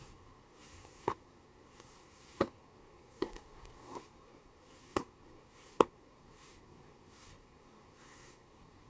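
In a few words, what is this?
grooming brush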